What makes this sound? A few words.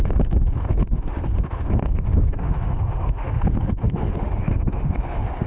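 microphone buffeting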